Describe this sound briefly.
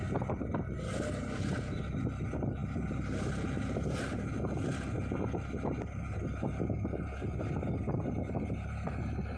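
A vehicle running steadily along a road, engine and road noise, with wind blowing on the microphone.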